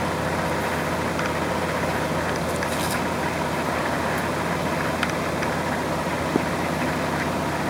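Steady low background rumble with a faint hum, and a single soft tick about six and a half seconds in.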